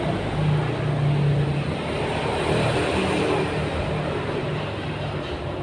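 A steady engine drone with a low, slightly wavering hum.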